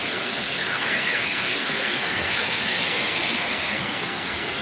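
Steady rush of flowing water from the river and waterfall, an even hiss with no breaks.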